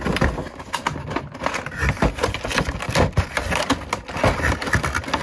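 Cardboard and clear plastic packaging of an action-figure box being handled and opened: irregular crinkling, rustling and sharp clicks.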